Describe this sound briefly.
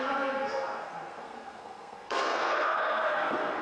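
Badminton rally.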